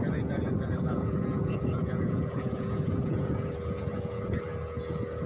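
A boat's motor runs steadily under a rumble of wind on the microphone. A steady drone of the engine comes through more clearly about halfway in, and the whole sound eases slightly toward the end.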